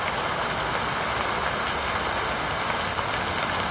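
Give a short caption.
Steady rain falling.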